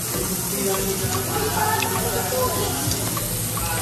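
Strips of pork belly sizzling steadily on a Korean barbecue grill plate.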